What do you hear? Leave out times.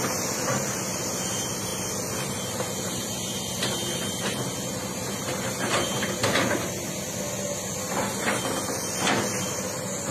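Komatsu crawler excavator's diesel engine running steadily as it digs, with scattered sharp metallic clanks and knocks from the bucket and arm.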